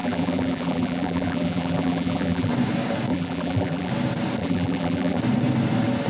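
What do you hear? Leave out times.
Alcohol-soaked grapes sizzling and crackling as they burn, with many small irregular pops over a steady low hum.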